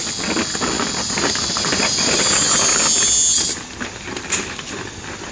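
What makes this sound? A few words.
cicadas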